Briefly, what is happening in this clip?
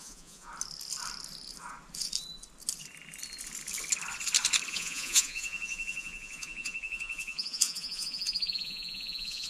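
Small clicks and rattles of hands handling parts in the intake area of a KTM 690 SMC.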